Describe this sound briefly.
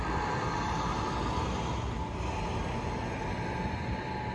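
Diesel trucks and cars passing through a road intersection.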